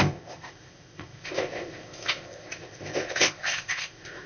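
About six separate plastic clicks and clacks, spread out, as a compact cassette is handled and taken out of a cassette deck.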